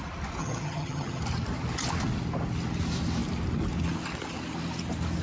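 Boat motor running steadily at low speed, with wind on the microphone; a short rushing sound about one and a half seconds in.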